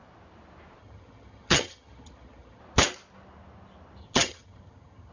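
Colt 1911 CO2 semi-automatic blowback airsoft pistol firing four single shots, about one every 1.3 seconds, the first a little under two seconds in. Each is a sharp crack of the CO2 discharge as the full-metal slide blows back.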